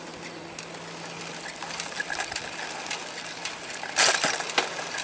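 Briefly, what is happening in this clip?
Bicycle being ridden on an asphalt path: a steady rattle of the bike and its tyres with a noisy hiss and scattered clicks, broken by a few sharp knocks.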